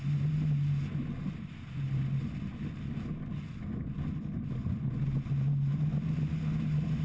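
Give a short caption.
Toyota Tacoma's engine running hard at speed over dirt, its note wavering up and down with the throttle, under heavy wind buffeting on the hood-mounted camera's microphone.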